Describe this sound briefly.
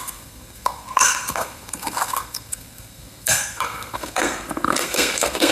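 Clear slime being squeezed and pulled out of a plastic tub by hand: irregular sticky clicks, pops and crackles.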